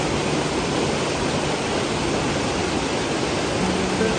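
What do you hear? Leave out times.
Alibek waterfall.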